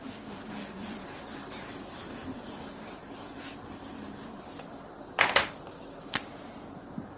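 A felt whiteboard eraser rubbing across a whiteboard in soft, repeated wiping strokes, then a sharp clack about five seconds in and a smaller click about a second later.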